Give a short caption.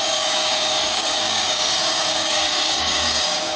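Angle grinder cutting into wall tile, running steadily with a constant whine over a gritty hiss.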